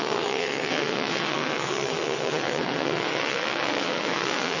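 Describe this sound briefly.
A pack of dirt late model race cars running at racing speed, their V8 engines making a steady, dense din.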